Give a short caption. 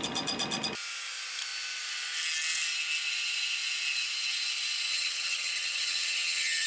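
Atlas 618 bench lathe running while a cutting tool faces the faceplate. A rapid, even ticking comes first.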